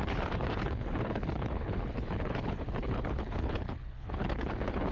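Wind buffeting the microphone through the open side window of a moving work van, over the van's road and engine noise. It eases briefly about four seconds in.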